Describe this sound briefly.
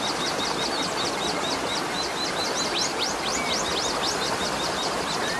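Steady rushing water, like a waterfall, with birds calling over it.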